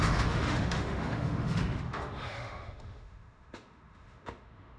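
Sectional garage door being pushed up by hand, its rollers rumbling and rattling along the steel tracks until it comes to rest about two and a half seconds in. A couple of sharp clicks follow.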